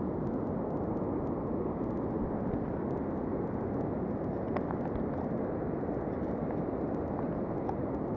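Steady rush of a fast river running over a shallow riffle, with a couple of faint clicks late on.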